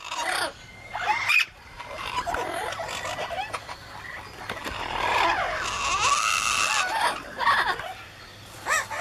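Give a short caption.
A flock of yellow-naped, lilac-crowned and blue-fronted Amazon parrots screaming and squawking, with loud calls that rise and fall in pitch and sharp shrieks between them.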